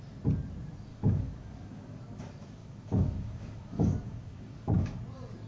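A green parrot's beak knocking on a smartphone lying on a carpet: about six short, dull knocks, roughly one a second.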